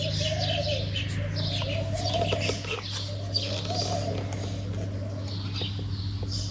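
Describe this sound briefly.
Several birds chirping and twittering, with a lower, rounded cooing call repeated over and over beneath them and a steady low hum underneath.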